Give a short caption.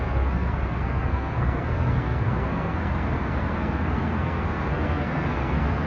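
Steady rumble and hiss of road traffic, with no distinct events.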